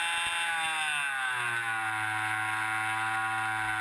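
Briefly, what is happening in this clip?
Jett .90 two-stroke glow engine on an RC airplane running at high throttle with a high, steady whine, heard close up from a camera under the fuselage.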